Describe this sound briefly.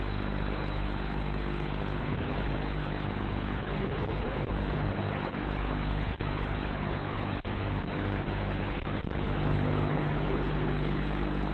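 FPV racing quadcopter in flight, heard through its recorded onboard feed: a loud, steady buzzing hum over hiss, with a few brief whines that rise and fall.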